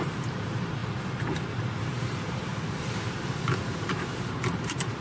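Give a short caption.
Steady rumble of a car driving with a window open, heard from inside: tyre and wind noise.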